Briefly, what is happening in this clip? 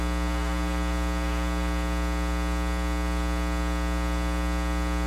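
Steady electrical mains hum: a low buzz with a stack of higher tones above it, unchanging in level.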